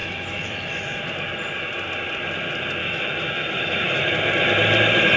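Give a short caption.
G-scale model diesel locomotives running on garden railway track, making a steady mechanical hum of motors, gears and wheels on the rails.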